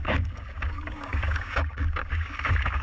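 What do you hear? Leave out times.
Seawater sloshing and splashing around a surfer and his surfboard, heard through a GoPro Hero4 right at the waterline, with a steady low rumble of water and wind against the camera housing.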